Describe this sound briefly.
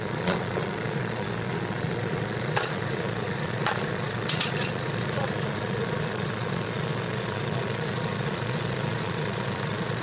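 An engine running steadily at a constant speed, with a fast even pulse.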